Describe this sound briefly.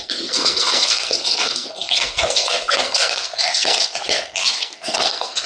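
Heavy rain splashing and dripping around an open shed, with many irregular taps of drops and splashes.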